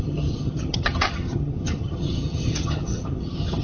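Eating sounds at a table: a fork clicking and scraping against a plate and plastic takeout containers, with a cluster of light clicks about a second in and a few fainter ones later, over a steady low hum.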